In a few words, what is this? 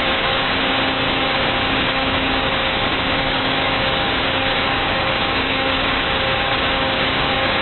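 radio noise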